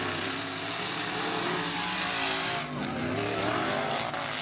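Several rear-wheel-drive autocross cars racing on a dirt track, their engines revving hard with overlapping tones that rise and fall.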